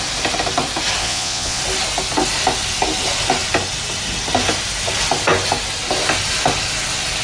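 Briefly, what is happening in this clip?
Wooden spatula stirring and scraping chicken pieces in a yoghurt sauce in a frying pan, with light knocks against the pan over a steady sizzle. The chicken is nearly cooked and the oil is separating from the sauce.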